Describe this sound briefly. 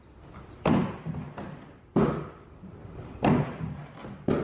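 Aggressive inline skates hitting a wooden grind box and the concrete floor.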